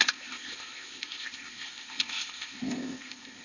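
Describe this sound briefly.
Muffled underwater sound of an underwater hockey game heard through a submerged camera: rushing water and bubbles swelling as players dive past, with scattered sharp clicks and knocks from sticks, puck and the pool floor.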